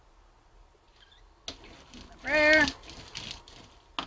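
A single short pitched vocal sound, about half a second long with a wavering pitch, about two and a half seconds in, preceded by a sharp click.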